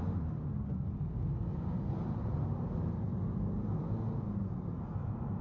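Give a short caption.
Car engine and tyre noise heard from inside a moving car: a steady low drone while driving along a road.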